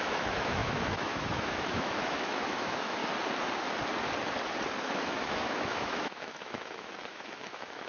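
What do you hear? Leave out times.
Heavy rain falling steadily in an even hiss.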